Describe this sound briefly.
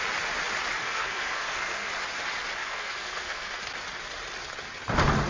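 Concert audience applauding, slowly dying down.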